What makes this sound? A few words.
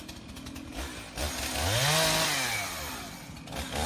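chainsaw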